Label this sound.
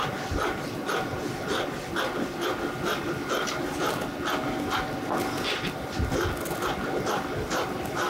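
scissors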